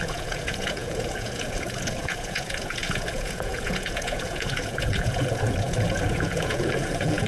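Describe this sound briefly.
Underwater sound picked up by a dive camera in its housing.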